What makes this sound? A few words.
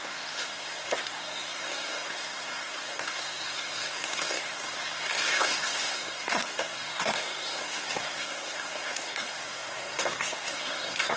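chopping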